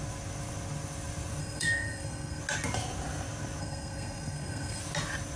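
A steel spoon clinking against an aluminium karahi of hot water three times, the first knock followed by a brief metallic ring, over a steady low hiss.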